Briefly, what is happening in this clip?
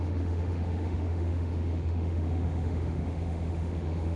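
Cessna 172's piston engine and propeller heard inside the cockpit as a steady low drone over a rushing haze during the landing.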